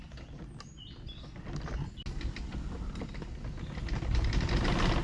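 Powered wheelchair rolling along a concrete path, its wheels and frame rattling and creaking with many small clicks over a low rolling rumble that grows louder from about two and a half seconds in.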